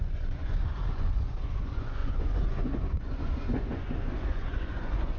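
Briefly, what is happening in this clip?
Carriages of a train hauled by Beyer-Garratt steam locomotive 6029 running along the line, loud and steady: the rumble and clickety-clack of wheels on the rails.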